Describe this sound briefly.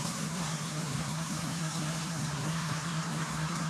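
The V8 of a 1966 Mercury Park Lane idling steadily, heard close to the rear bumper and exhaust.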